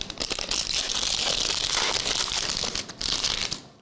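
A 2023 Select AFL Legacy trading-card pack wrapper crinkling and tearing as it is ripped open by hand. The sound stops suddenly about four seconds in.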